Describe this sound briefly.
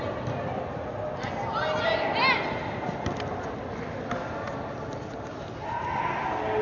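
Youth indoor soccer game: players and onlookers shouting now and then, with several sharp thuds of the ball being kicked.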